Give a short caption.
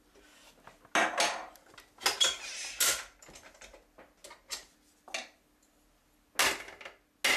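Electric mixer running steadily as it beats the cheesecake filling while melted white chocolate is added, its whine creeping slightly higher in pitch.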